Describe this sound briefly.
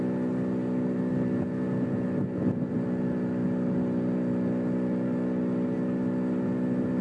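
MZ ETZ 250's single-cylinder two-stroke engine pulling under way.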